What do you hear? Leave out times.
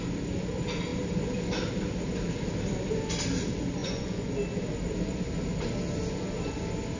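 Steady low rumbling hum, broken by a few short, sharp clicks or clinks.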